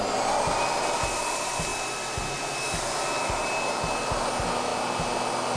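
Xiaomi Roidmi F8 cordless stick vacuum running steadily with a faint whine that rises a little just after the start, as its brush head works over the floor. Soft low taps come a few times a second.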